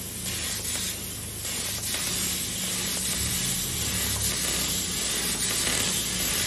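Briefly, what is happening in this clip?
Laser cutting machine cutting sheet metal: a steady hiss of assist gas jetting from the cutting head, with a low mechanical hum from the machine underneath.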